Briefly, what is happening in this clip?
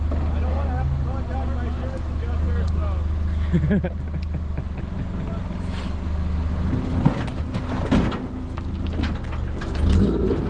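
Rock buggy engine running with a steady low rumble as the buggy crawls up a steep rocky climb.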